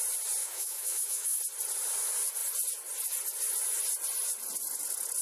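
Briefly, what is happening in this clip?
A gas torch's flame hissing steadily, a high-pitched, even rush.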